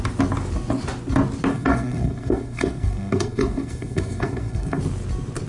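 Screwdriver tightening the ignition coil mounting screws on a Poulan chainsaw engine: irregular light metallic clicks and taps as the tip works in the screw heads.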